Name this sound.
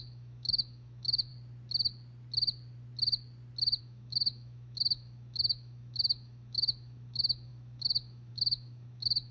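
cricket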